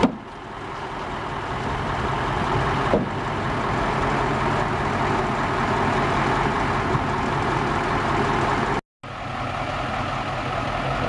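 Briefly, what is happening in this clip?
The Cummins VT903 diesel in a 1984 Kenworth dump truck, running steadily.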